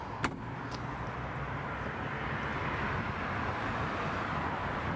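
A motor vehicle's engine and road noise, steady and swelling around the middle before easing off, with one sharp click about half a second in.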